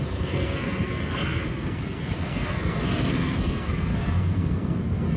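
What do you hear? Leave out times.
Car driving in town traffic, heard from inside the cabin: a steady low rumble of engine and road noise.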